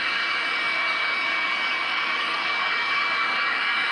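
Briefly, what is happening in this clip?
Electric heat gun running steadily, its fan blowing hot air into an aluminium crankcase: an even rush of air with a constant high whine.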